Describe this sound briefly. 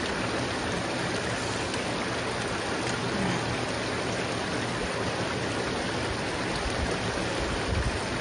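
Creek water running steadily, with a few faint clicks.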